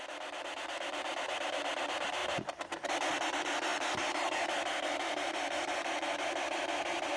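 P-SB11 spirit box sweeping through radio stations: a steady hiss of radio static, chopped rapidly and evenly as it jumps from channel to channel. It breaks up for a moment about two and a half seconds in.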